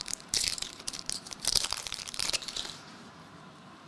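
Foil wrapper of a Marvel Eternals trading card pack crinkling and tearing as it is opened. The rustling comes in quick crackly bursts and stops about three seconds in.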